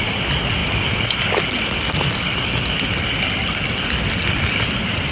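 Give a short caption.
Campfire burning.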